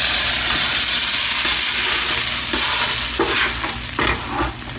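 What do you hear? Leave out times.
Bacon bits and vinegar dressing sizzling on the griddle plate of a Power Smokeless Grill while a spatula scrapes and scoops them up, with a few clicks of the spatula on the plate.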